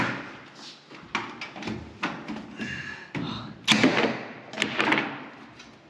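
Staple gun firing staples up into the wooden subfloor to fix radiant-heat tubing clips: a string of irregular sharp bangs, some in quick pairs, each ringing briefly in the open framed building.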